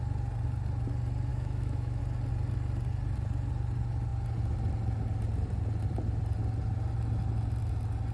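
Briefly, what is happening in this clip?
Honda ATV engine running steadily at an even speed while the quad is ridden.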